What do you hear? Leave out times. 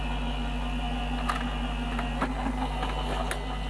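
Electric Gemini die-cutting machine running as a die and card sandwich is fed through its rollers.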